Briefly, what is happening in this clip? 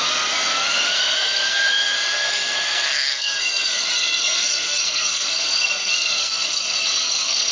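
AGP SM7 2,200-watt concrete grinder spinning up.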